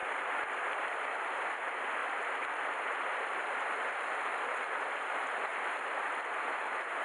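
Mountain stream rushing over a small rocky cascade into a pool: a steady, unbroken rush of water.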